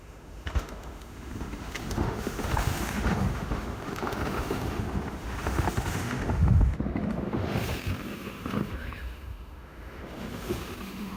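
Mountain bikes riding past on a dirt trail: knobby tyres rolling and scrubbing through loose soil with bike rattle. The sound builds as the first rider comes through and swells again as a second rider passes.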